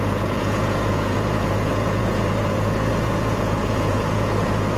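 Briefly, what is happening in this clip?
Fiat 640 tractor's four-cylinder diesel engine running steadily under load, driving a wheat thresher through its PTO. The thresher whirs along with it, with a steady low hum.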